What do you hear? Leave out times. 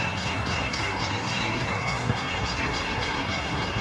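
Steady low rumble with a constant hum, from a diesel train still some way off down the line.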